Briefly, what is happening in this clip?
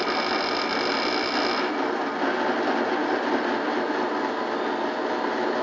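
Drill press running steadily as its bit is fed down into a block to bore holes.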